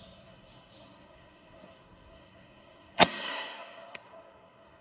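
A single pistol shot from a Glock handgun about halfway through, with a short echo trailing off, and a short sharp tick about a second later. A bird chirps near the start and again near the end.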